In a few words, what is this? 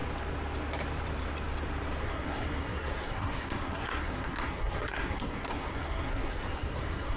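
screwdriver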